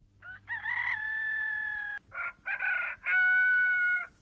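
A rooster crowing twice, each crow a few short notes ending in a long held note; the second crow is a little lower and louder.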